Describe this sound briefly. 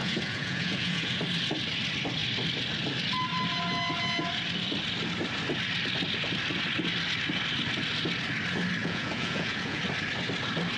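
Passenger train running, its wheels clattering over the rail joints under a steady rolling noise.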